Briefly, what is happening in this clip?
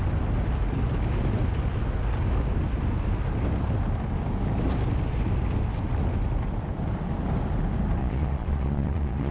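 Wind buffeting the microphone of a GoPro on a moving car: a steady, loud, low rumble.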